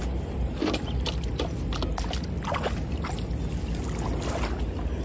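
Shallow water splashing and dripping as a mosquito net used as a fishing net is dragged and lifted out of a channel, with a sharp splash about half a second in.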